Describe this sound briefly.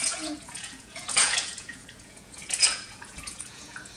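Margarita poured from a stainless steel cocktail shaker into glasses: liquid splashing in a few short pours, with light clinks of metal and glass.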